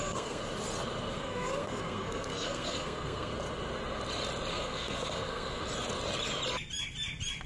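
Steady hiss of milk tea boiling hard in an aluminium pot on the flame, with a ladle scooping the tea up and pouring it back in to aerate it. The hiss cuts off abruptly near the end.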